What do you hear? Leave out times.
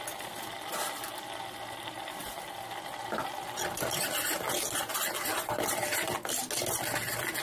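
A metal ladle stirring a thick masala in a pressure cooker, with irregular scrapes and clinks of metal against the pot.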